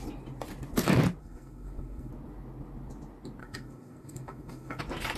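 Plastic clicks and rattles from handling and fitting a dryer's control-panel housing and display circuit board, with one louder clatter about a second in and a softer one near the end.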